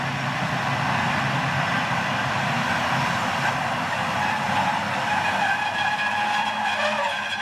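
Romanian-built Class 40 (060-EA type) electric locomotive rolling slowly past close by: a loud steady rushing noise with high squealing tones that grow stronger near the end.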